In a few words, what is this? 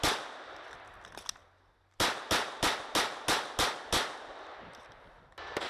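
pistol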